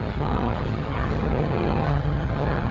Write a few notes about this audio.
Walking through the alley, Fireworks and firecrackers, Temple fair